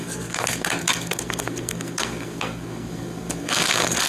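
A handful of sharp plastic clicks and taps as a mobile phone is handled, then, from about three and a half seconds in, a plastic mailer bag crinkling as a hand rummages in it.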